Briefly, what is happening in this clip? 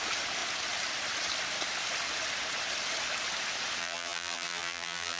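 Steady rushing and gurgling of water swirling down into a whirlpool vortex.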